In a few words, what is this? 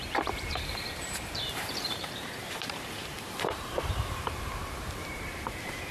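handling noise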